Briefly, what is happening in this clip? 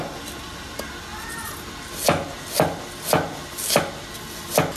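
A cleaver chopping shallots and ginger on a wooden cutting board, in sharp evenly spaced strokes.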